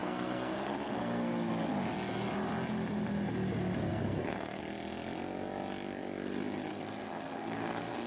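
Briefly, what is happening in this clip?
Flat track racing motorcycle engines running hard around a dirt oval. The engine note rises and falls again and again as the riders accelerate and back off, with two bikes running close together.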